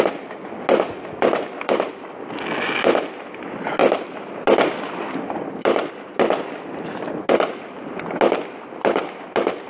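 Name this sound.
fireworks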